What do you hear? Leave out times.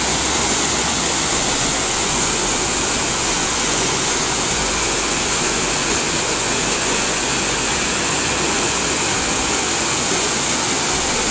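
Waterfall cascading down a rock face: a loud, steady rush of falling water.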